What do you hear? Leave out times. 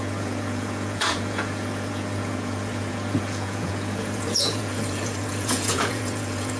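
Aquarium water running and trickling steadily over a constant low hum from the filter pump.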